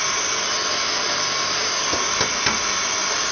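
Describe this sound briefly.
Electric grinding mill running steadily with an even, high whir as it grinds seeds into paste.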